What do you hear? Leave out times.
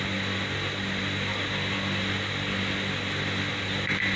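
Steady low electrical hum with a hiss.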